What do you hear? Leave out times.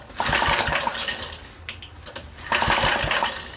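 Briggs & Stratton engine being pull-started by its recoil starter rope.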